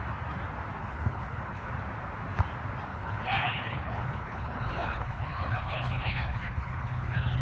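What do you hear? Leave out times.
Distant shouts and calls from soccer players on the field, short and scattered, over a constant low rumble.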